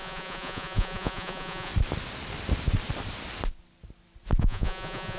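Steady hiss with irregular low thumps and pops: the noise of a silent film's blank soundtrack. About two-thirds through, where the picture breaks to a blank frame at a cut, the hiss drops out for under a second, with a cluster of pops either side.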